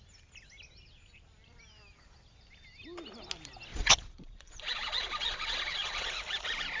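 Small birds chirp softly, then a sharp knock comes about four seconds in as a bass takes a topwater frog and the rod loads up. After that a fishing reel is cranked steadily with a rasping squeal from its handle, which is struggling.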